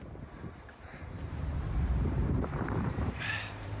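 Wind buffeting the microphone of a handheld camera: an uneven low rumble that grows louder about halfway through.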